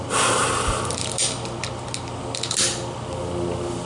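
Long-nosed utility lighter being worked: a string of sharp plastic clicks from its trigger, the loudest about one and a half and two and a half seconds in. Just before them, about half a second in, comes a short breathy hiss.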